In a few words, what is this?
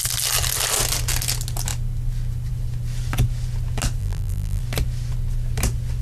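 card pack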